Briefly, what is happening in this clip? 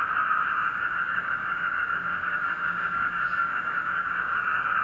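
A dense night chorus of black-spectacled toads (Asian common toads) trilling without a break.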